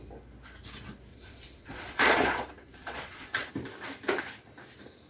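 Kitchenware handled at a sink: one sharp clatter about two seconds in, then a few lighter knocks.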